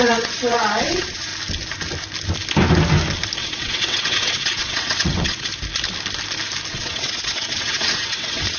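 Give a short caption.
A whole chicken sizzling steadily as it browns in a hot casserole pot on a gas hob, with a couple of sharp knocks.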